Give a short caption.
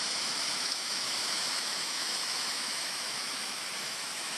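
Waterfall spilling down a steep rock face into a boulder-strewn creek bed.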